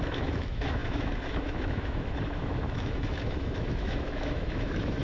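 Wind rushing over a helmet-mounted action camera's microphone, with steady tyre and trail noise from a YT Decoy e-mountain bike riding over dirt.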